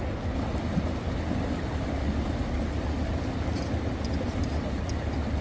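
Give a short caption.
Steady rush of flowing stream water.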